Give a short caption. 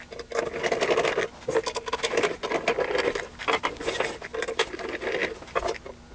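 Hand screwdriver backing the screws out of a metal equipment case: repeated short scratchy turns broken by sharp clicks.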